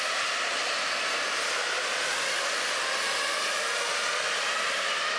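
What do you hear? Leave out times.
Steady, loud machine whirring with a faint wavering whine.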